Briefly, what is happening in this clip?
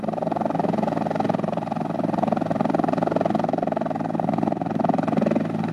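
Rescue helicopter's rotors and turbine engines running steadily.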